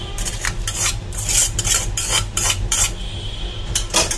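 Wooden spatula scraping grated papaya out of a stainless steel bowl into a pot of milk: a quick run of short scraping strokes against the metal, then a single sharp knock near the end.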